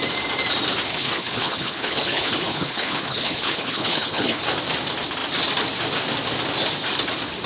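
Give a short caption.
Heavy rain falling steadily, a dense even patter heard from inside a large hall.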